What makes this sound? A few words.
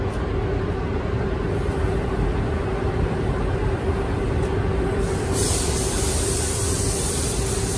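spray gun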